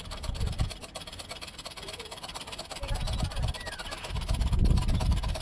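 Shop press working as its ram comes down onto a socket to push a rubber bushing out of a coilover: a fast, even mechanical clatter throughout, with heavier low thumps near the start, about two and a half seconds in and again about four and a half seconds in.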